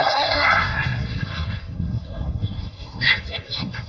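A young girl's high-pitched shout, held for about a second at the start, then short, rising high squeals about three seconds in.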